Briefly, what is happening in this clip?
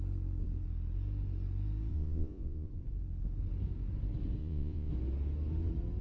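Honda Hornet CB600F's inline-four engine idling steadily.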